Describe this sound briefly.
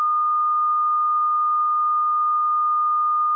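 Broadcast line-up test tone played with SMPTE colour bars: a single pure tone held at one pitch and one level without a break, the reference signal for setting audio levels before the programme.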